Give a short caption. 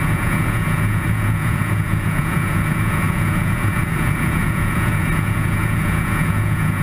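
Homebuilt light aircraft's engine and propeller running at a steady, unchanging drone in cruise flight.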